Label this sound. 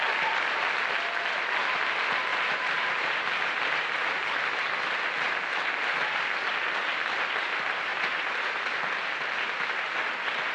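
audience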